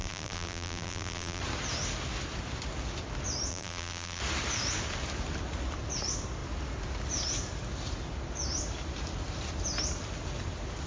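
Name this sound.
bird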